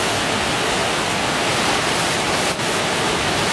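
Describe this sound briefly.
Steady rush of flowing water, an even hiss that does not change or break.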